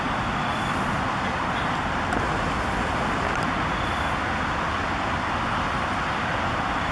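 Steady road traffic noise, a continuous wash of passing cars. A brief sharp click about three and a half seconds in, with a fainter one a second earlier.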